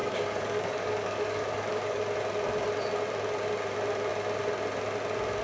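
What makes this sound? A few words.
film projector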